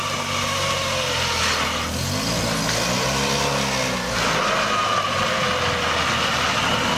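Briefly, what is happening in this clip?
Fiat 126p's small air-cooled two-cylinder engine running hard under load as it tows a train of heavy farm trailers.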